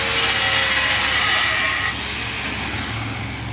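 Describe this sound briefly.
Handheld angle grinder with a cutting disc slicing through steel angle iron: a loud, steady grinding whine whose pitch wavers as the disc is loaded.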